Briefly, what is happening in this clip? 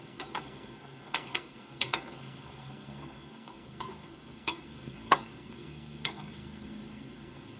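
Puris deep-frying in hot oil in a metal pot.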